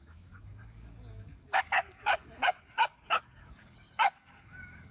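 A dog barking at another dog through a wire fence: a quick run of six sharp barks about a third of a second apart, then one more bark a second later.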